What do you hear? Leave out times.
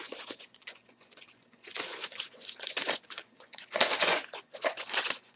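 Clear cellophane bag wrapped around plastic model-kit sprues crinkling as hands grip and pull it open, in irregular crackly bursts.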